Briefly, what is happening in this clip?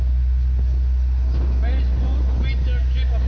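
Open-sided tour truck driving along a road, heard from aboard: steady engine and road rumble with wind buffeting the microphone.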